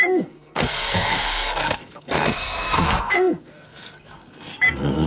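Supermarket checkout barcode scanner beeping three times, each a short high beep: near the start, about three seconds in and near the end. Between the beeps come two stretches of even noise about a second long each.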